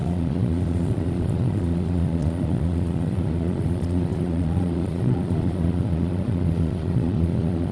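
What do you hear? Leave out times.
Steady low rumble of a Sydney Trains Waratah electric train running along the track, heard inside the carriage.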